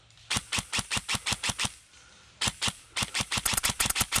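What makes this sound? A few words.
airsoft gun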